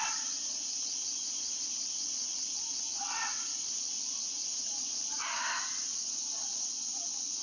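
Loud, steady, high-pitched drone of a summer cicada chorus.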